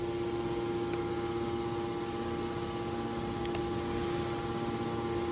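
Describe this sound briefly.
Electric motors of a hydraulic metal baler's power unit running steadily: a constant machine hum with several held tones.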